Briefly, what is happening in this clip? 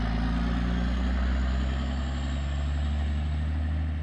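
DAF XF articulated truck's diesel engine pulling away under load, its note changing in steps.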